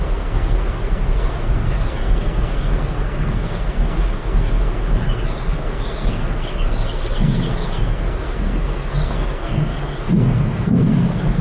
La passerelle toute neuve en aluminium qui permet aux piétons de traverser le Sierroz, seules les fauvettes chantent encore en cette saison.